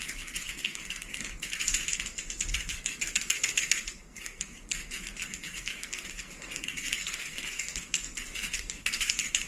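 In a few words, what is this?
fabric rustling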